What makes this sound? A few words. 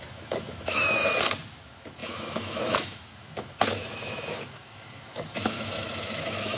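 power tool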